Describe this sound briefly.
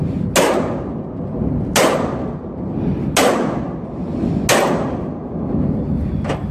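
Hammer blows on a steel intermodal barrier box (WAR-LOK IR-20) locking a shipping container's doors.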